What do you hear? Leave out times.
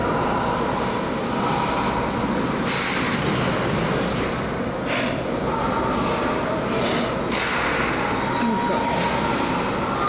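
Ice hockey game in a large rink: a steady hall rumble, with sharp thuds and clacks of pucks and sticks against the boards, and distant shouts from players and spectators.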